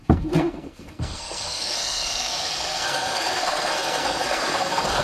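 A few knocks, then about a second in a power drill starts boring through a painted wooden cabinet panel and runs steadily.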